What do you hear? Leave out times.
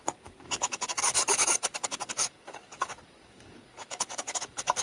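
Black felt-tip marker scribbling back and forth on paper through a plastic stencil as the letters are filled in: quick scratchy strokes in short bursts, with brief pauses between.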